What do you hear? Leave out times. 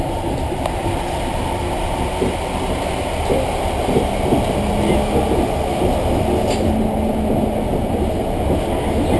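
Cabin noise of an elevated transit train in motion: a steady low rumble of the running gear with a faint motor whine that shifts in pitch.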